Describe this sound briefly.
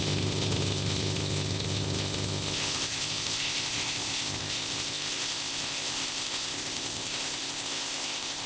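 Hansa wood chipper running steadily as it chips branches.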